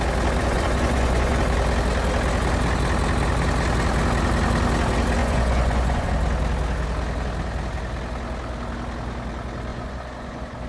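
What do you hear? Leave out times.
Mitsubishi Fuso 8DC11 V8 diesel engine idling steadily.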